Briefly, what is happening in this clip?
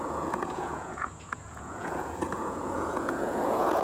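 Skateboard rolling on concrete ramps.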